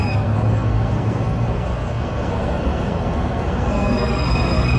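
C-class tram running past at close range: a steady rumble of wheels on the rails with a low hum. A high steady whine drops out about half a second in and returns near the end.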